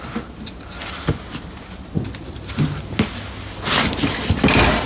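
Plastic bar clamps and a metal jig being handled: scattered light clicks and knocks, then a louder clatter about four to five seconds in as the clamped assembly is moved.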